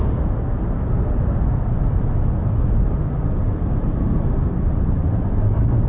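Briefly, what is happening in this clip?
Steady low rumble of a car driving slowly in city traffic, with road noise and some wind on the microphone.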